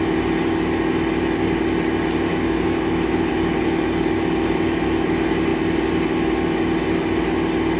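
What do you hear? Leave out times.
Steady machine hum with a strong constant tone and a regular low pulsing underneath, holding even throughout.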